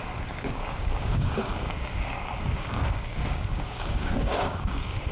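Wooden spatula stirring and tossing pasta and bell peppers in a nonstick pot: a few soft scrapes over a low hiss, the loudest about four seconds in.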